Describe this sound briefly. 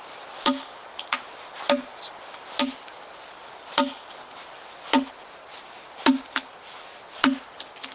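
Hatchet chopping bark and chips off a felled log.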